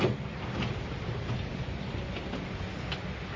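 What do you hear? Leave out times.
An engine running steadily with a low hum.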